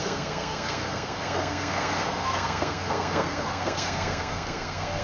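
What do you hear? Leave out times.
Liebherr 946 hydraulic excavator working: the diesel engine runs steadily under load while a steady hydraulic tone comes and goes. Crunching and a few sharp cracks come from the house being torn down.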